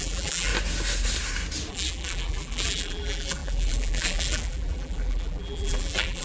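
Paper rustling as the reader's pages are handled, with two sharp ticks, one just under half a second in and one about four seconds in.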